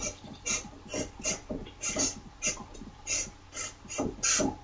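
Felt-tip marker writing a word on a flip-chart pad: faint, short scratching strokes, irregular, about two or three a second.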